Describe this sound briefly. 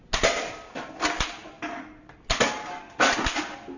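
Toy guns firing.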